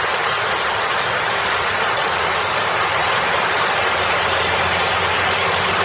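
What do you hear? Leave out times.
Water splashing steadily down a boulder water feature into a rocky pool, a constant hiss, with road traffic rumbling past behind it.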